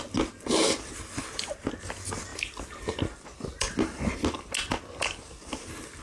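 A person eating ice cream close to the microphone: bites and chewing with crunching, heard as a string of short sharp clicks and crunches. The loudest bite comes about half a second in.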